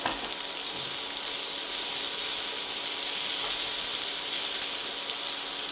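Sliced onions sizzling in hot oil in a non-stick wok: a steady, loud frying hiss with faint crackles.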